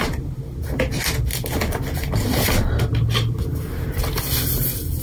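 Paper and sticker-book pages rustling as a sticker book is handled and leafed through, with a few sharp taps and clicks.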